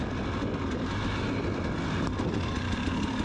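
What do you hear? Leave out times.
Off-road dirt bike engine running under way, its pitch holding fairly steady.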